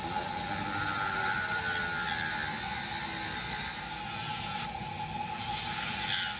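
Flexible-shaft rotary carving tool spinning a Kutzall burr that grinds into a cottonwood carving to hollow it out: a steady motor whine under a rasping cutting noise that wavers in pitch and comes and goes.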